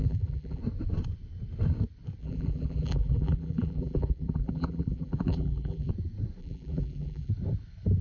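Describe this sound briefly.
Small waves washing onto a shingle beach, with wind gusting on the microphone and scattered knocks throughout.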